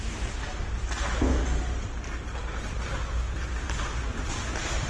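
Ice hockey play in a rink: a steady scrape of skates on the ice over a low rumble, with a couple of sharp knocks of sticks, puck or boards, the clearest about a second in.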